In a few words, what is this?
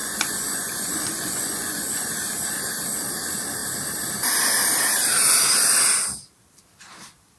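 gas torch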